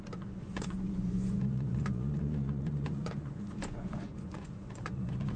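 Audi S4's supercharged V6 running at low revs, a steady drone heard from inside the cabin, with scattered light clicks and ticks. The driver puts these down to the sticky new tyres picking up small stones and throwing them into the wheel wells.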